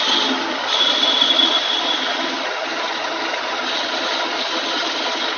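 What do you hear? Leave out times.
Milling machine with its cutter spinning and taking a cut across a metal block, a steady cutting noise with a high whine that comes and goes.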